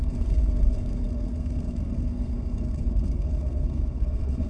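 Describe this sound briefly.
Steady low rumble of a car driving along a road, as road and engine noise heard from inside.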